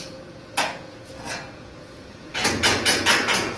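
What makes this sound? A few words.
hammer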